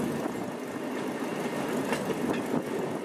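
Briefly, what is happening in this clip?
Diesel shunting locomotives hauling a train, heard from a coach behind them as a steady engine rumble mixed with wheel and rail noise.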